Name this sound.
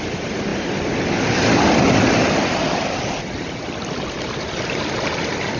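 ocean waves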